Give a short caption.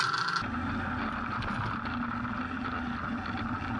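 Snowmobile engine running steadily under load as it pulls a cargo sled through snow, with the hiss of the sled and track moving over the snow.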